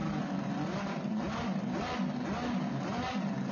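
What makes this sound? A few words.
model engine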